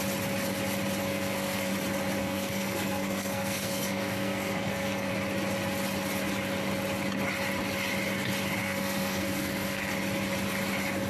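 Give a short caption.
Steady mechanical hum from a kitchen appliance, such as a cooker fan, with a wooden spoon stirring food in a pot and knocking against it a few times.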